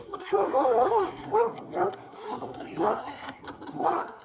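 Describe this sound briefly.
A dog barking loudly and repeatedly in quick runs of barks, at a person crawling toward it in a dog mask.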